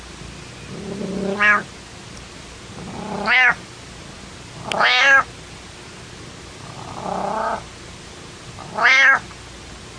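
An orange-and-white domestic cat meowing five times, a call every couple of seconds, each rising and falling in pitch; the fourth meow is softer and lower than the others.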